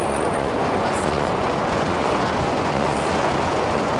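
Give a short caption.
Steady rush of wind over the microphone mixed with motorbike engine and road noise, at an even speed with no revving.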